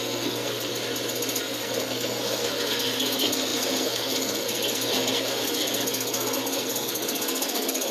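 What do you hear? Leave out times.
Benchtop drill press motor running steadily at 500 RPM while a bit is fed down into a wooden board to bore holes.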